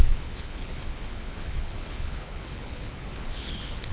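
A few faint computer keyboard key clicks in the first second, then near silence with a faint click or two near the end.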